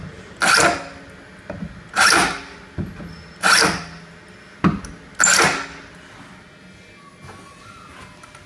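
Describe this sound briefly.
Roscamat Tiger electric tapping arm driving a countersink bit into pre-drilled holes in an aluminium block.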